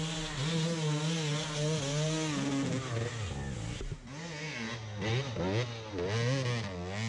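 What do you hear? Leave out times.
Hard enduro dirt bike engines running steadily.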